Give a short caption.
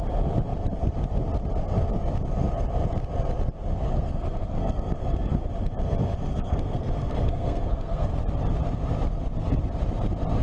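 Motorcycle riding at a steady cruising pace: a steady engine drone mixed with heavy wind rush on the bike-mounted microphone, with no marked revving or gear changes.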